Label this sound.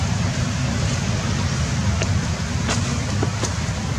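background noise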